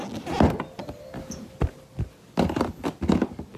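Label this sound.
thump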